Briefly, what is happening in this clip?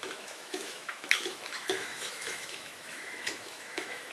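Fingers mixing and kneading rice with curry on a steel plate: soft wet squishing with scattered small clicks.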